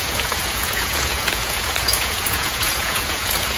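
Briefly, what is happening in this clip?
Steady heavy rainfall: a dense, even hiss with scattered individual drops ticking through it and a low rumble underneath.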